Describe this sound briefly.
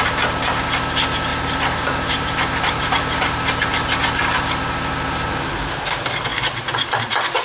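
Hand scraper picking and scraping cavity foam out of a car's sheet-metal A-pillar.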